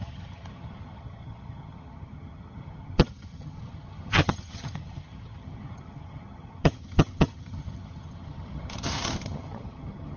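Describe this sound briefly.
Aerial fireworks shells bursting in a show.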